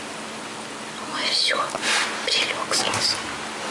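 Soft whispering in a few short, breathy bursts, starting about one and a half seconds in.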